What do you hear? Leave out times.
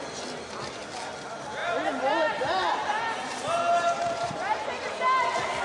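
Indistinct shouted voices calling across a rugby pitch over a background of crowd chatter.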